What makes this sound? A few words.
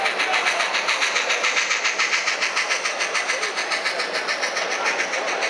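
model train sound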